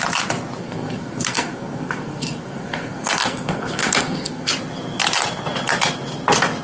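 Paper pull-tab gambling tickets being torn open by hand: a run of short, crisp paper rips and snaps as the perforated tabs are pulled back, about seven in all with short pauses between.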